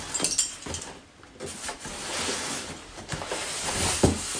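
Cardboard shipping box being handled and scraped open, with a small metallic clink about half a second in and a few knocks.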